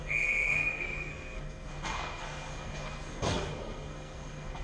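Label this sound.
whistle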